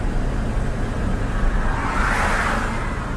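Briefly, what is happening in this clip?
Ashok Leyland sleeper coach cruising at highway speed, heard from the front of the cabin: a steady low engine and tyre rumble with road noise.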